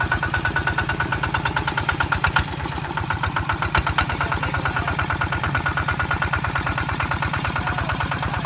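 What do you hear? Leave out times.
Engine of a small tracked rice combine harvester running steadily as the machine crawls along on its rubber tracks.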